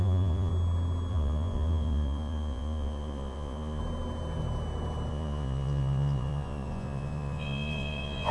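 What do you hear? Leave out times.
Cessna 182's engine and propeller at idle through the flare and landing, a high whine falling slowly in pitch as the airplane slows.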